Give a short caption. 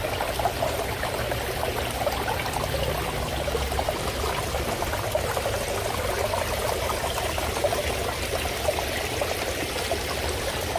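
Water from a tiered garden fountain splashing and trickling steadily into a koi pond, with small scattered drips and splashes.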